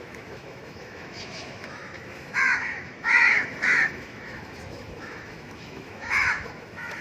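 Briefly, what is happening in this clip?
A flock of crows cawing: many short, harsh calls coming singly and in quick clusters.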